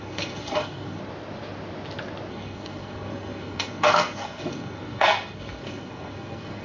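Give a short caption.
Metal ladle clinking and scraping against a wok and a plate as curry is spooned out over rice, in scattered sharp knocks with quiet gaps between.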